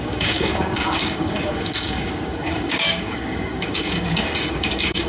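Ratcheting ring wrench clicking in short runs as a bolt on a steel bracket of a pipe frame is tightened, with one louder sharp metal click about two and a half seconds in.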